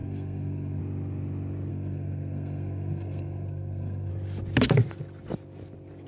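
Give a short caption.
A steady low mechanical hum, with a few light taps and scratches on cardboard.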